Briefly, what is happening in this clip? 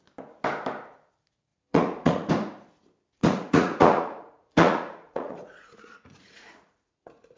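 Wooden tote parts knocking together and against a wooden workbench as tabs are fitted into slots: clusters of sharp wooden knocks, several in quick succession.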